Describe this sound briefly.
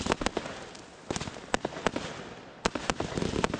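Aerial fireworks display: shells and firework cakes bursting in rapid succession, sharp bangs one after another.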